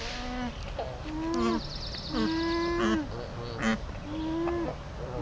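Alpacas humming: about six or seven short hums, each roughly a half second to a second long, mostly holding one pitch and dipping at the end, some higher and some lower.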